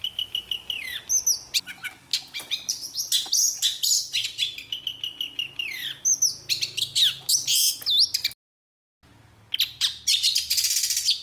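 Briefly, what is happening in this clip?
Long-tailed shrike (cendet) singing actively: a fast, nearly unbroken string of varied chattering notes and short whistles.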